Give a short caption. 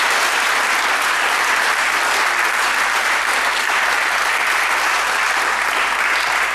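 Congregation applauding.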